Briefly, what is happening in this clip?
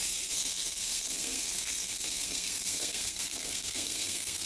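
Puti fish (small barbs) frying in hot oil in a pan.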